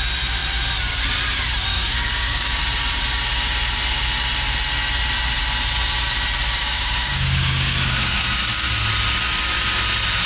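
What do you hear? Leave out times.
Cordless drill spinning a stiff drill brush against a cleaner-soaked fabric seat belt, a steady motor whine with scrubbing hiss.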